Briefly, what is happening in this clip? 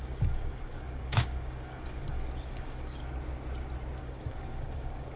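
Steady low outdoor rumble.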